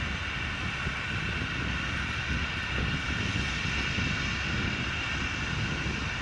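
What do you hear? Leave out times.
Norfolk Southern GE diesel locomotives approaching slowly.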